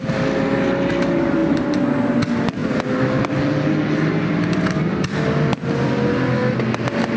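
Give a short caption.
GT race car engines accelerating on the circuit, several at once, each note climbing and stepping back down through upshifts, with repeated firework bangs and crackles over them.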